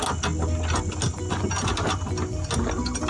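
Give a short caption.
Hand socket ratchet clicking in short, irregular runs as it is swung back and forth to turn a bolt.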